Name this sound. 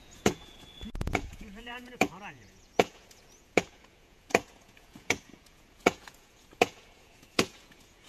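chopping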